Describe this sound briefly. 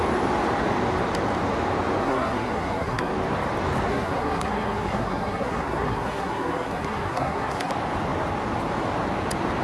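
Steady outdoor rumble of road traffic mixed with a Comeng electric suburban train approaching along the line, with a low steady hum coming and going.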